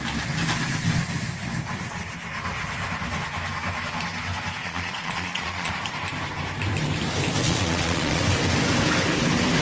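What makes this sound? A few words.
toy train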